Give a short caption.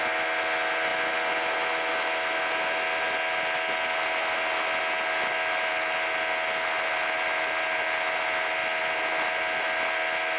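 1990 Yamaha RD350 F2's two-stroke parallel twin through Jim Lomas expansion-chamber exhausts, running at steady revs under way on the road.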